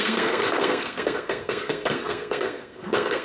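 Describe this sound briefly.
A German Shepherd puppy working a dog puzzle toy with nose and paws: the toy's lids and blocks knock and clack against the board in quick, uneven clicks and rattles.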